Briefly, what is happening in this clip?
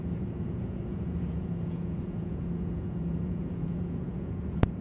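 Steady low electrical or machine hum of the room.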